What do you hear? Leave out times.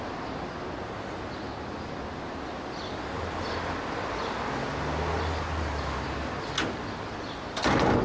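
Steady background noise with a faint low hum, a short sharp click.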